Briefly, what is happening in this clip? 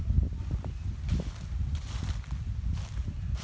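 Footsteps crunching through dry fallen leaves on the ground.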